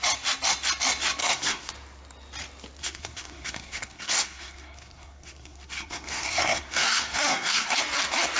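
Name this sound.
bone saw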